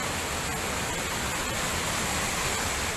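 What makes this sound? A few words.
stream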